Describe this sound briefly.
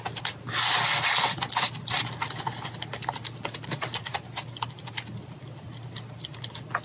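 Close-miked eating of jjajangmyeon (black bean sauce noodles).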